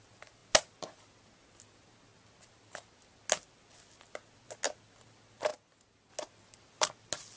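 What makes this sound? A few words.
slime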